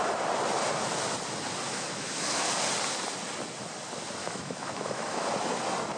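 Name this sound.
ocean waves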